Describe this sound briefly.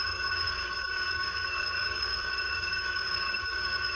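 Shipboard torpedo launcher during a launch sequence.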